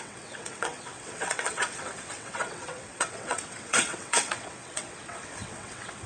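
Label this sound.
samovar chimney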